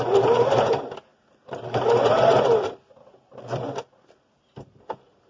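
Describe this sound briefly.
Singer electric sewing machine zigzag satin-stitching an applique edge.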